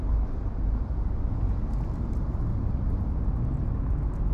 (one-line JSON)
{"title": "Ignacio Zaragoza, Centro, León, Gto., Mexico - Plaza Expiatorio durante la cuarentena por COVID-19 en el primer día de la fase 3.", "date": "2020-04-21 14:26:00", "description": "Expiatorio Plaza during the COVID-19 quarantine on the first day of phase 3.\nThis is a plaza where there is normally a lot of flow of people going by, but now there are very few people due to the quarantine that is lived at this time by the pandemic.\n(I stopped to record while going for some medicine.)\nI made this recording on April 21st, 2020, at 2:26 p.m.\nI used a Tascam DR-05X with its built-in microphones and a Tascam WS-11 windshield.\nOriginal Recording:\nType: Stereo\nEsta es una plaza donde normalmente hay mucho flujo de gente pasando, pero ahora hay muy pocas personas debido a la cuarentena que se vive en este tiempo por la pandemia.\n(Me detuve a grabar al ir por unas medicinas.)\nEsta grabación la hice el 21 de abril 2020 a las 14:26 horas.", "latitude": "21.12", "longitude": "-101.68", "altitude": "1803", "timezone": "America/Mexico_City"}